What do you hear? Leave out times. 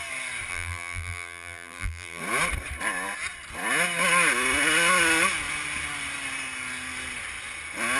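Motocross dirt bike engine, heard from the rider's camera, revving up and down over and over as it accelerates, shifts and shuts off around the track, with scattered sharp knocks from the bike hitting bumps.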